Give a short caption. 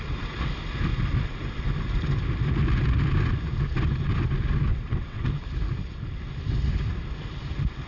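Wind buffeting the microphone over water rushing and splashing along the hull of a J30 sailboat heeled and beating upwind through chop.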